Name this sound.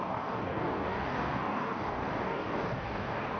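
train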